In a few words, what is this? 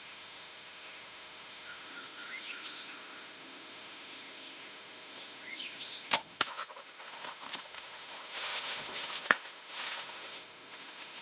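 bow shot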